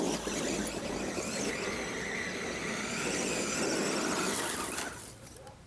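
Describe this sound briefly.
Electric drive of a Traxxas E-Revo RC truck whining, its pitch rising and falling with the throttle through several bursts, cutting out briefly a few times.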